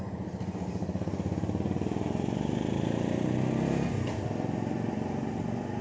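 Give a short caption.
A motor vehicle passing by.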